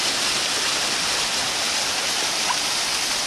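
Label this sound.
waterfall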